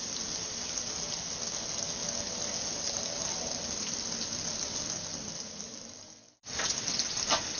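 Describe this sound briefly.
Batter-coated fish fillet pieces deep-frying in hot oil: a steady crackling sizzle.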